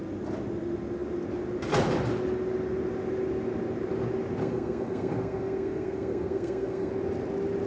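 An engine running, its pitch rising about half a second in and then holding steady, with one sharp clunk about one and a half seconds in.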